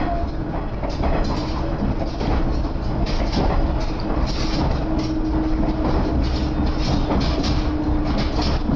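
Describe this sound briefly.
Inside a diesel railcar under way: wheels clattering over rail joints over a steady rumble.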